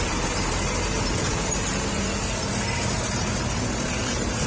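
Heavy box truck's diesel engine running low and steady as the truck rounds a hairpin close by.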